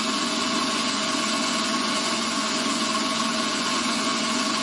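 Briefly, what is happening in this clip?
Electric mixer grinder running at speed, blending soaked nuts, dates and apple pieces into a paste.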